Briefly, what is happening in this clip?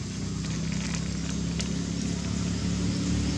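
A motor engine runs with a steady low hum that slowly grows louder, with a few faint crackles over it.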